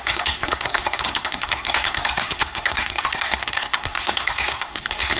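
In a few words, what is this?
keyboard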